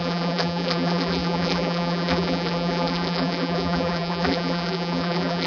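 Steady mechanical hum over a steady hiss, like a fan or air-conditioning unit running, with a few faint clicks as the lens's tripod collar is handled.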